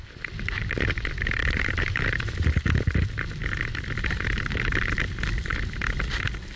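Footsteps crunching on a gravel path, irregular and closely spaced, over a low rumble of wind on the microphone that swells about two and a half seconds in.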